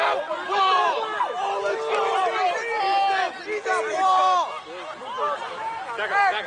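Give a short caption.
Several voices shouting over one another without a break. These are rugby spectators and players yelling during open play.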